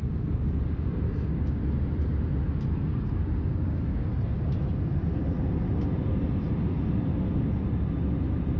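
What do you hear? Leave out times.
Steady cabin roar inside an Airbus A320-214 in flight: its CFM56-5B engines and the airflow past the fuselage, heaviest in the low range.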